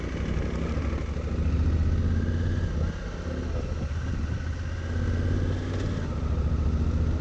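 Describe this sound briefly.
Honda Africa Twin's 1000 cc parallel-twin engine running as the motorcycle is ridden.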